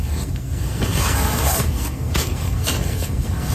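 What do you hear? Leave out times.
Nylon stuff sacks and down-filled gear rustling and crinkling as they are handled and packed, in irregular short scrapes and swishes. A steady low rumble runs underneath.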